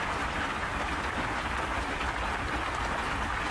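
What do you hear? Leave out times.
Fast floodwater rushing through a street, a loud, steady rush of water.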